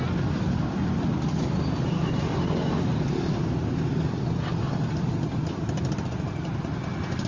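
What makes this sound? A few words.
street traffic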